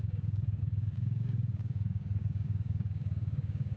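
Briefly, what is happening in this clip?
Engine of the vehicle being ridden in, a steady low drone heard from inside the cab, dipping briefly a few times.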